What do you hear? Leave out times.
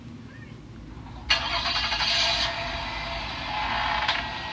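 Car driving sound as a police car travels, a steady rushing noise in two stretches.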